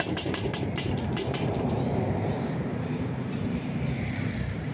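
Metal spatula clanking and scraping against a large steel wok during stir-frying: a quick run of strikes in the first two seconds, then a steady sizzle over the steady noise of the gas burner.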